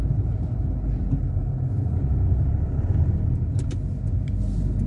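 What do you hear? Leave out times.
Car on the move.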